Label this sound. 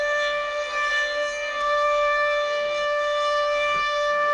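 siren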